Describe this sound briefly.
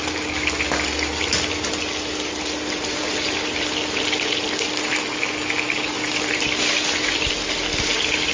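Chicken pieces frying in hot olive oil in a nonstick pan: a steady crackling sizzle, with a few light clicks and a steady hum underneath.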